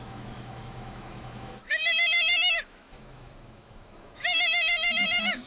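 Mobile phone ringing with a goat-bleat ringtone: a wavering bleat about a second long, sounding twice with about a second and a half between calls.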